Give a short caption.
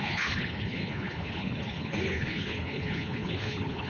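Outdoor park background.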